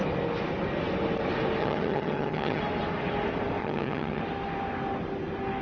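Boeing 777-300ER airliner on final approach, its twin GE90 turbofans running at approach power: a steady jet rumble with a tone that slowly slides down in pitch, fading slightly.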